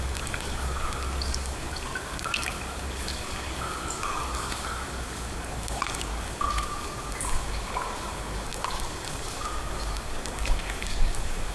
Sounds inside cave/Vajkard/International Workshop of Art and Design/Zoom h4n